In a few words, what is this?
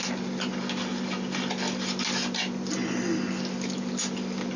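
cutlery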